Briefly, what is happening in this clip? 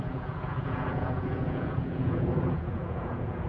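Bell 206 JetRanger single-turbine helicopter passing overhead: a steady rotor chop with turbine noise that swells and fades gently as it flies over.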